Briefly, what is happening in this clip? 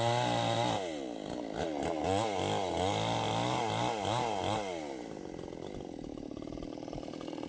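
Stihl two-stroke chainsaw cutting into a large sengon trunk.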